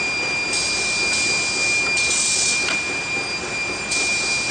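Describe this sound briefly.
Baby diaper production machine running steadily.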